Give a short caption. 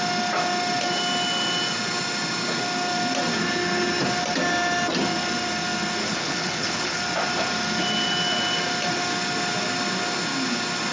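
Steady electrical hum of a Haeger 824 WindowTouch rivet insertion machine switched on and idling, with sharp metallic clicks and clinks as long steel rivets are pushed into a steel block and handled.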